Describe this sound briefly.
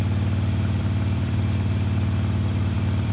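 2020 Harley-Davidson Forty-Eight's air-cooled V-twin engine, breathing through Khrome Werks slip-on mufflers, running steadily under way.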